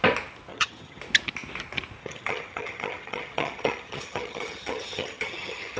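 A run of light, irregular clicks and taps, a few a second, some ringing briefly.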